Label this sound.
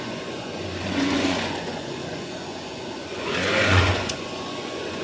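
robot arm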